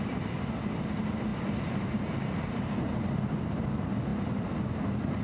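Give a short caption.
Interior running noise of a JR Central N700A Shinkansen travelling at speed: a steady low rumble under a rushing hiss.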